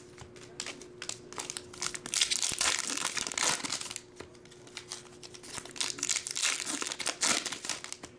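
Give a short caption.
Foil Pokémon booster pack wrappers being torn open and crinkled by hand, in repeated bursts with short pauses between as one pack after another is opened. A faint steady hum runs underneath.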